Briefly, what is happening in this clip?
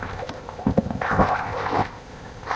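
Oars of an inflatable rowboat dipping and splashing in the water, with knocks from the oar shafts.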